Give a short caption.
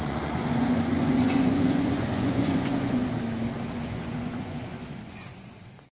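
IC CE school bus driving past, its engine note climbing and dropping back several times as it pulls along.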